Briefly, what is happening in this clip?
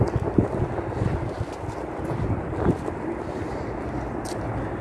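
Steady hum of distant road traffic from a busy city avenue, with a few faint knocks.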